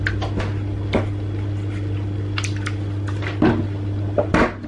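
Light plastic clicks and taps from a battery charger's cable and three-pin plug being handled, with the sharpest click about four and a half seconds in as the plug is pushed into a mains extension socket. A steady low hum runs underneath.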